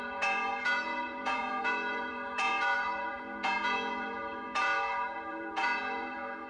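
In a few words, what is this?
church bell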